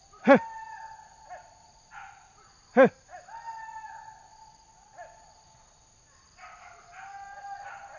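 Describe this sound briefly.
Hunting dogs baying in repeated bouts on the chase of a wild boar.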